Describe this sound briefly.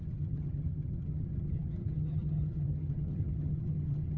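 Airliner cabin noise during the landing roll: a loud, steady low rumble from the aircraft running down the runway with its ground spoilers raised.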